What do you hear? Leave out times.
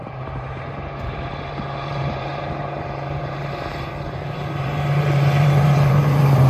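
Single-engine propeller bush plane flying in low and landing. Its engine drone grows steadily louder.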